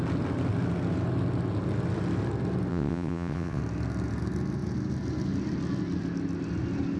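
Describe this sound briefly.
Several dirt-track B-modified race cars' engines running and revving together, their pitch climbing as they pick up speed.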